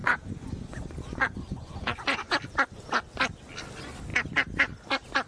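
Several domestic ducks quacking: short, harsh calls coming irregularly, often two or three in quick succession, over a steady low rumble.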